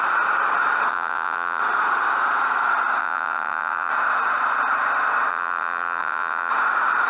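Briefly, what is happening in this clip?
Steady cabin noise from a Zlín Z-42's six-cylinder engine and propeller in flight, an even rushing drone with a couple of slight steps in level.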